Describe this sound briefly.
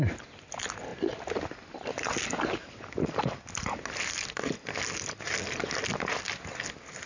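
A man chewing and biting mouthfuls of rice and pork curry close to a clip-on microphone: irregular clicks and smacks of chewing throughout, with a few short hummed "mm" sounds.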